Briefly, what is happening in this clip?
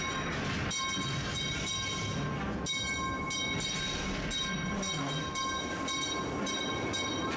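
Mine-train ride cars rolling along their track through a cavern, with a steady rumble, clattering wheels and several steady high ringing tones over it.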